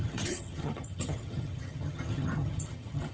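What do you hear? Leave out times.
Laundry being pulled out of a front-loading washing machine drum: rustling cloth, with irregular soft knocks and small clicks.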